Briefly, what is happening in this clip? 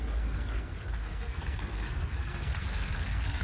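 Fountain jet splashing back down into its pool in a steady, even rush of falling water, over a low rumble.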